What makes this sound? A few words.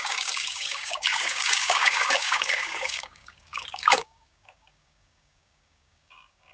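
water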